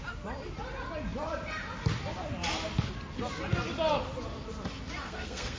Sebastianstraße, Berlin, Germany - Ballgames and kids in Luisenstädtischer Kirchpark
These playground always seem very popular. The weather was fine and there are a lot of people around. The autumn colours were great too with leaves thick upon the ground. There are some big trees here including one shimmering aspen with an intriguing hollow trunk.